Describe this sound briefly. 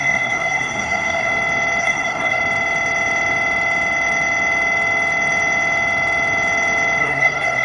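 Shinkansen platform departure bell ringing continuously at a steady pitch and level, signalling that the train at the platform is about to leave.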